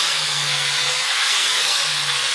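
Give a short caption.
Handheld angle grinder with an abrasive disc grinding a spring-steel knife blade, a loud steady grinding with a low motor note that wavers as pressure on the disc changes.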